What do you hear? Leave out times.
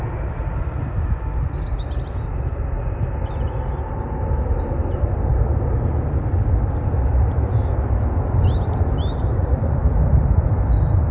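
Boeing 737 MAX 8-200's CFM LEAP-1B jet engines running at take-off power on departure: a steady low rumble that slowly dulls as the jet climbs away. Small birds chirp faintly over it.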